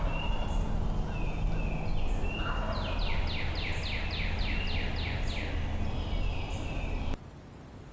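A wild turkey gobbler gobbling, with songbirds singing quick runs of repeated notes over a steady low rumble. The sound drops away abruptly near the end.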